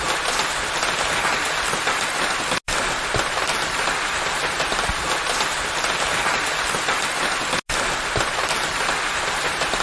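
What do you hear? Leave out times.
Steady rain falling.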